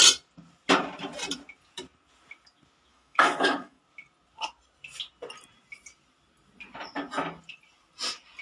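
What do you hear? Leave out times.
A steel ladle scraping and clinking against metal pots as prawn masala is spooned from a kadai onto rice in a pressure cooker, in irregular separate strokes.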